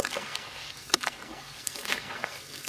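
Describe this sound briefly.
Wet sand-cement slurry squished and crumbled by hand in a pan of water: short squelching and crunching sounds. Later come three louder, longer swishes of the watery mix.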